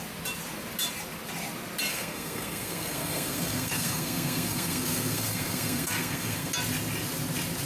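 Dry fish frying in oil in a steel wok, sizzling steadily, while a metal spatula stirs it and scrapes and clinks sharply against the pan about six times. The sizzle grows louder about two and a half seconds in.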